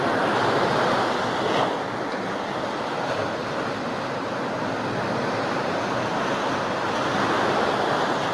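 Sea surf breaking and washing up the sand to a sea wall at high tide, a steady rushing that swells louder twice as waves come in.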